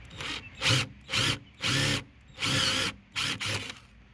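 Bauer cordless drill with a step drill bit, run in six short trigger bursts as it bores out a plastic license-plate mounting insert to widen the hole.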